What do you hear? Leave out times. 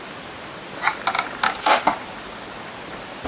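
Paper trading cards being handled.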